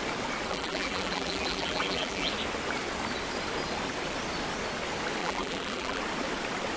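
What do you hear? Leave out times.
Shallow creek trickling in a steady faint hiss.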